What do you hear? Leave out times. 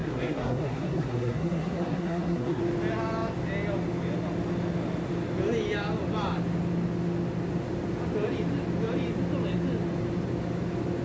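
Steady electrical hum from a stationary TEMU2000 Puyuma tilting EMU standing at the platform, with voices in the background at times.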